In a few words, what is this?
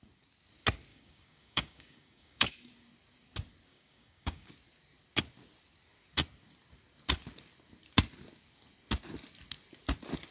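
chopping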